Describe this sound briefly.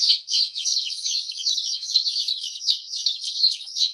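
Cattle egret chicks chattering in the nest: a dense, unbroken stream of rapid, high-pitched calls.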